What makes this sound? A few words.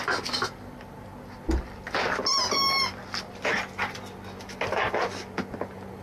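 squeaky toy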